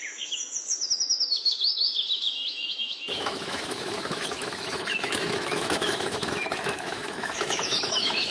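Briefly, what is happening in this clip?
Birds chirping and singing.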